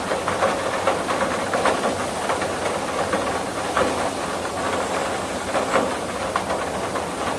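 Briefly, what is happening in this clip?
Steady rain on a window: an even hiss dense with small drop ticks.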